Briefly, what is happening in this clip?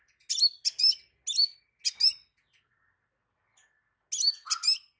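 Crimson sunbird (sepah raja) calling.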